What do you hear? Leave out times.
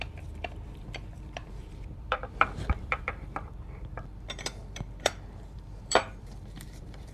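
Combination wrenches clinking and ticking against the metal body and centre adjuster nut of an adjustable front upper control arm as the reverse-threaded adjuster is turned.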